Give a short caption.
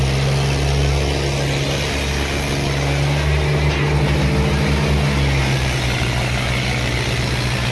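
Diesel tractor engine running loudly and steadily.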